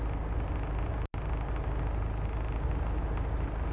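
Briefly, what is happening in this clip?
Truck engine and road noise heard from inside the cab while driving in city traffic: a steady low rumble.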